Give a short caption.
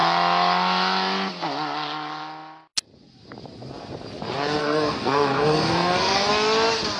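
Rally car engines under hard acceleration, growing louder as they approach, the pitch climbing through each gear and dropping back at every upshift. Three such runs follow one another, each cut off abruptly.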